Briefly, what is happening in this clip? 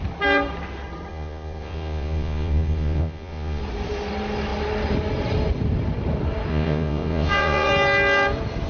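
WDP-4D diesel locomotive sounding its horn.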